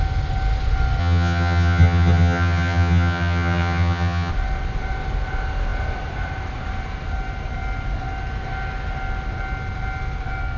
Jung Li City, Taoyuan - Train traveling through
Level crossing, Train traveling through, Sony PCM D50 + Soundman OKM II
桃園縣, 中華民國, 11 June